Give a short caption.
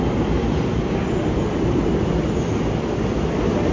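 Docklands Light Railway B2K stock train running into an underground platform and slowing, a steady rumble that grows as it draws alongside.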